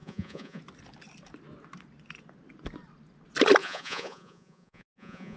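A small fish splashing into the river beside the boat as it is dropped back off the hook, about three and a half seconds in; before that, light knocks and handling noises in the boat.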